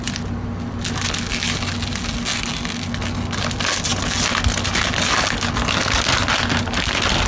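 Clear plastic packaging bag crinkling and crackling as it is cut open and pulled apart by hand, in irregular crackles with a sharp loud one about three and a half seconds in.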